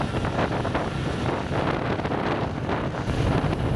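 Wind rushing over the microphone on a moving motorcycle, with the bike's engine and road noise underneath: a loud, steady rumble.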